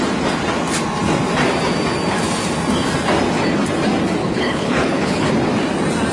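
Loud, steady mechanical rumbling noise with a few faint clicks.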